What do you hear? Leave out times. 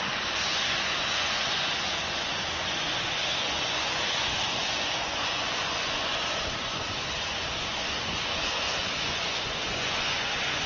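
CFM56 turbofan engines of a taxiing Boeing 737 running at low taxi power: a steady jet roar with a faint whine.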